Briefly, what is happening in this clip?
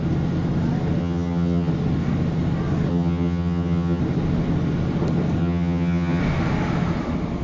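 A local diesel passenger train heard from inside the carriage, its engine humming steadily under the running noise at speed.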